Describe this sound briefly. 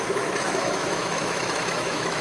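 The toy train's diesel locomotive running steadily as the train moves slowly along the platform, with a thin high whine that rises slowly in pitch.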